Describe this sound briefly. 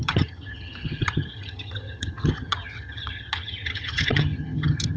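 Indian ringneck parakeets cracking roasted chickpeas in their beaks: a string of sharp, irregular crunches and clicks.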